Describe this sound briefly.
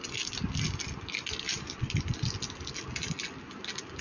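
Foil wrapper of a Pokémon trading card booster pack crinkling in the fingers as it is handled, in irregular small crackles, with low thumps from handling.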